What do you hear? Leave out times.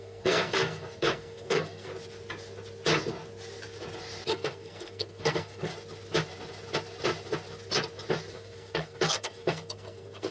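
Steel parts of a homemade drill vise handled and fitted together.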